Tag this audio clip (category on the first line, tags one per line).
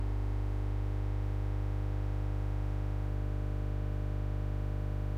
Sound effects > Objects / House appliances
electric
electrical
electromagnetic
field
field-recording
induction
magnetic
stove